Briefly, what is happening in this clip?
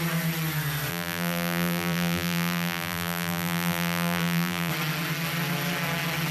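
Multirotor drone's electric motors and propellers running with a steady, pitched buzz.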